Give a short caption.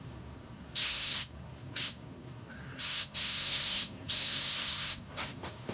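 Aerosol can of black spray paint hissing in about seven separate bursts.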